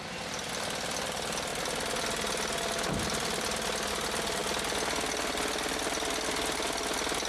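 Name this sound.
truck engine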